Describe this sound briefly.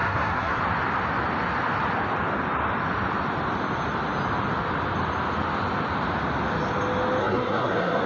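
Steady wash of road noise from heavy traffic on a multi-lane highway interchange far below, an even hum with no single vehicle standing out.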